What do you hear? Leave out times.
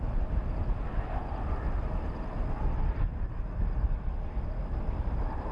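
Twin-engine widebody jet airliner taking off and climbing out: steady loud jet engine noise.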